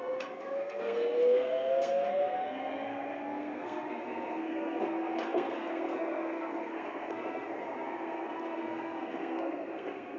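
Berlin U-Bahn HK-class train under way: the traction drive's whine rises in pitch over the first few seconds as the train accelerates, then settles into a steady hum over rolling wheel noise, with a few sharp clicks from the track.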